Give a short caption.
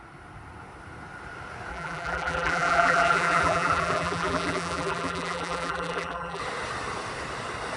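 Amtrak electric passenger train passing at speed.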